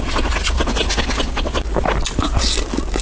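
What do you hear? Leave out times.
Close-miked eating of crisp fried, breaded food such as chicken nuggets: irregular crunching bites and chewing throughout, over a steady low hum.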